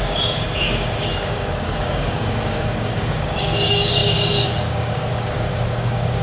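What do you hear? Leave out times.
Steady low background rumble.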